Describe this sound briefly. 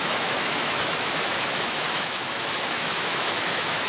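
Rocky mountain stream rushing and splashing over boulders in small cascades, a steady, even rush of water.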